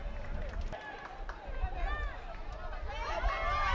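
Voices shouting and calling out on a football pitch in short rising-and-falling cries, which grow busier near the end, over a low rumble of outdoor ambience.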